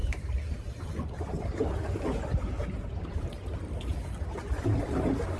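Small sea waves lapping and sloshing against shoreline rocks, over a steady low rumble, with a few faint knocks.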